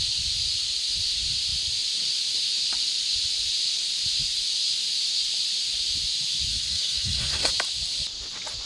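Steady high hiss of a cicada chorus, with wind buffeting the microphone in low thumps. Near the end there is a short burst of splashing as a hooked fish breaks the water's surface.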